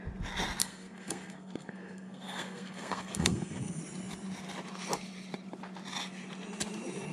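A hand carving gouge taking short paring cuts in wood while a figure is roughed out, heard as faint scrapes and scattered small clicks. A steady low hum runs underneath.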